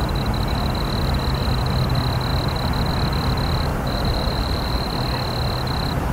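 Night insects trilling: one steady, thin, high-pitched trill that breaks off briefly twice, over a faint low rumble. For the first half-second a low vehicle engine hum is heard, then it cuts off.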